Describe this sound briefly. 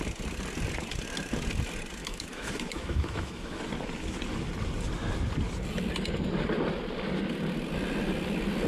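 Mountain bike riding downhill over a rough trail: tyres rolling and crunching over stones and roots, with frequent sharp clattering knocks from the bike as it bounces.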